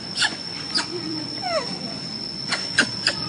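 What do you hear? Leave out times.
Baby macaque squeaking: a few short whimpering calls that glide down in pitch.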